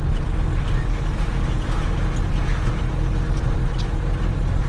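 Heavy truck's diesel engine running at low speed while the truck drives slowly, heard from inside the cab as a steady low hum.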